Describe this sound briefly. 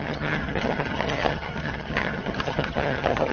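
Mountain bike ridden fast down a rough dirt forest trail: a continuous rush of knobbly tyres over dirt and roots, broken by many sharp knocks and rattles from the bike over bumps.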